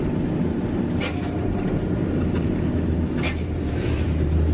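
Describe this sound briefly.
Mitsubishi Fighter truck's diesel engine running on the road, heard from inside the cab.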